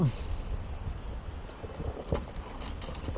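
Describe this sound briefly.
Insects chirping steadily, with a few knocks and rattles from a wooden rack being handled.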